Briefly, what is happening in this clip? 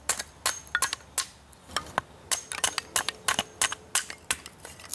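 Hand axe splitting a thin wooden board into kindling sticks.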